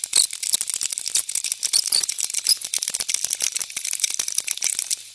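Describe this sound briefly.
Rubber bands being looped up on a band loom with a hook: many quick small clicks, snaps and scrapes.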